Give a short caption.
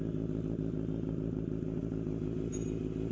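Kawasaki Z900 inline-four engine through an Akrapovic slip-on exhaust, idling steadily.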